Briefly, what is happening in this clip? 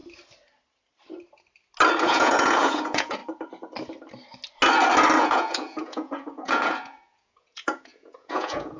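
Aluminium drink can handled close to the microphone: several bursts of metallic clatter and rattling with silent gaps between.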